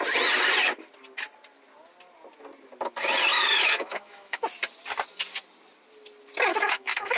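Cordless drill/driver sinking screws into a plywood wall panel: two bursts of just under a second each, one near the start and one about two and a half seconds in, followed by short clicks and knocks of handling near the end.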